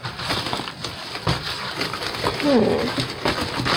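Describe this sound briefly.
Crinkling of a clear plastic-sleeved stamp set and its paper packing being handled and unwrapped, with several sharp crackles among the rustling.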